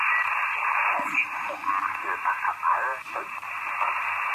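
Shortwave receiver audio in lower sideband on the 80-metre amateur band: steady static hiss, cut off above about 3 kHz by the receiver's 2.4 kHz filter. A garbled sideband voice drifts through in the middle as the receiver is tuned.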